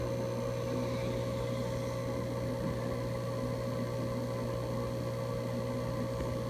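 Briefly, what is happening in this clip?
Saltwater aquarium's pump running with a faint, steady electrical hum and a thin high tone above it.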